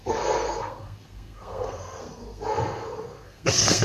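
A child breathing out hard through the mouth several times, huffing against the burn of very spicy chips, with a louder, sharper blast of breath near the end.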